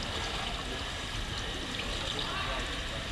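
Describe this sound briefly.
Indoor pool ambience: a steady wash of water trickling into the overflow gutter at the pool edge, with faint murmured voices.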